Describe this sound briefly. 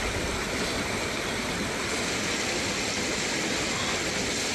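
Steady rush of a flowing stream, with a few low thumps and a click from close handling.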